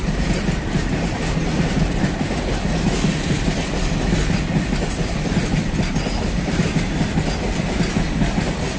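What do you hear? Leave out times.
Long freight train of covered goods wagons rolling past close by: a steady rumble with wheels clattering over the rail joints.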